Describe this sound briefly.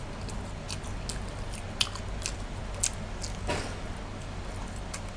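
A person eating pork ribs braised in coconut water close to the microphone: irregular biting and chewing clicks over a steady low hum.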